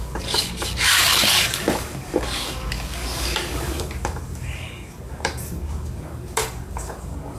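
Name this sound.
game pieces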